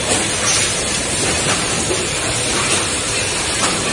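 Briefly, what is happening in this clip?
Automatic PET lid thermoforming and stacking machine line running: a loud, steady hiss of machinery noise with small irregular knocks.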